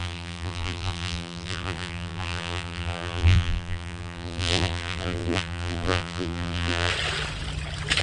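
Irrigation water trickling through a field channel while a spade and hands scrape and slap wet mud to close the channel's opening into the crop, with rustling of the stalks. Several short sharp scrapes and slaps stand out, the loudest about halfway in and again near the end.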